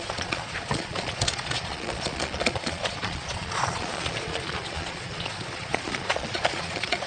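Close-miked eating by hand: irregular sharp clicks of chewing and mouth noises, with fingers mixing rice and curry on a plate.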